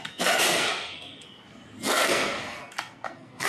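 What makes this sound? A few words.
air wrench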